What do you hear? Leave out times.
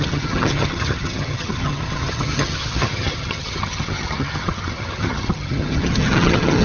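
Wind buffeting a helmet camera's microphone, with the rattle and tyre noise of a Cube Stereo Hybrid electric mountain bike riding over a rough forest dirt trail.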